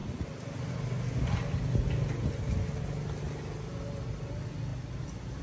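A motor vehicle's engine running, a steady low hum that swells about one and a half seconds in and then slowly eases off.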